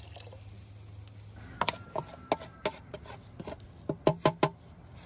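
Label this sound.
pouring liquid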